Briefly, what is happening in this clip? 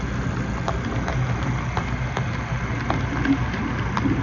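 Model trains running on their track: a small-scale train's wheels ticking rapidly over the rails with a steady hiss.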